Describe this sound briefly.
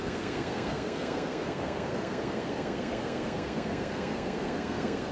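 Rushing water of a rain-swollen mountain stream running over stones, a steady wash of noise.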